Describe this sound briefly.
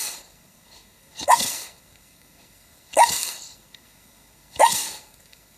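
Staffordshire Bull Terrier puppy barking in his sleep while dreaming.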